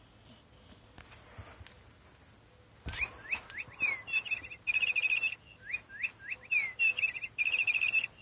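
The cat's new toy mouse chirping like a bird: a thump about three seconds in as the cat pounces on it, then a run of short rising chirps and quick trills lasting about five seconds.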